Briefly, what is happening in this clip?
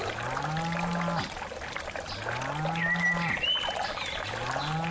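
Rural nature ambience: a steady trickle of running water with birds chirping and frogs croaking in quick repeated pulses.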